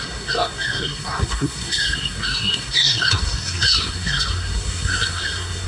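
A flock of birds calling faintly, many short falling calls several a second and overlapping, over a low steady hum.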